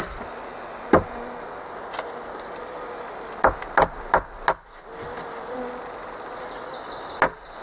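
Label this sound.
wood striking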